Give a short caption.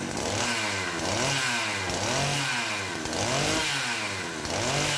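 Husqvarna 371 chainsaw's two-stroke engine running with the bar and chain off.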